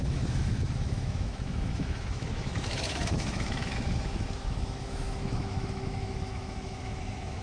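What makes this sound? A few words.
motorcycle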